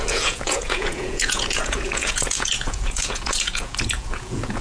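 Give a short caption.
Close-miked eating of a braised rabbit head in chili oil: chewing and nibbling meat and cartilage off the bone, with wet mouth sounds and many small sharp clicks and crunches throughout.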